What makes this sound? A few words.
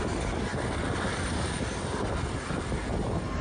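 engine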